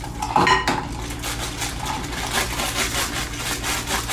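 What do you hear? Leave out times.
A utensil stirring and scraping cookie dough in a glass mixing bowl.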